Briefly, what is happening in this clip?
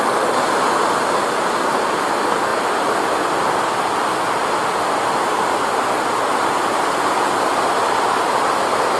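Steady rushing of a mountain stream tumbling over small rock cascades.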